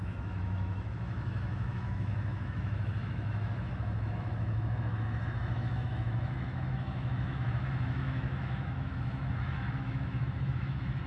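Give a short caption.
MARC MP36 diesel locomotive's 16-cylinder EMD 645 engine working hard as it pulls the train of bi-level coaches away.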